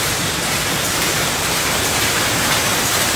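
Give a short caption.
Square-bottom paper bag machine with an inline two-colour flexo printing unit running at production speed: a steady mechanical din of motors, rollers and the moving paper web, with a low hum and a light clatter.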